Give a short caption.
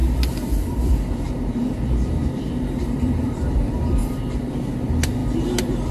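Car engine idling, a low steady rumble heard from inside the cabin, with a few faint clicks.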